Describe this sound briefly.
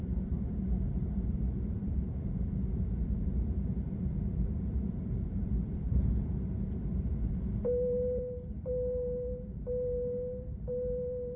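Steady low rumble of a Boeing 737-800's CFM56 engines and airframe heard inside the cabin while taxiing.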